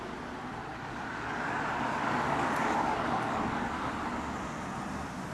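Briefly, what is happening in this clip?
Road traffic passing: two vehicles go by in turn, each a rush of tyre and engine noise that swells and fades.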